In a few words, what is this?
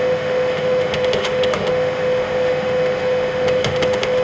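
computer keyboard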